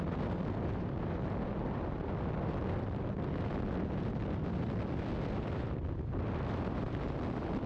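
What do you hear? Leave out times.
Freefall wind rushing over a skydiver's camera microphone: a loud, steady roar of wind noise.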